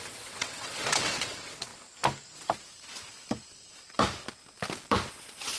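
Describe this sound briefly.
Axe chopping into wood.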